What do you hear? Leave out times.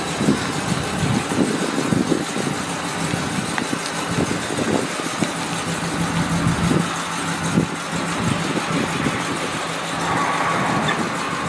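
Pickup truck's Vortec gasoline V8 idling steadily.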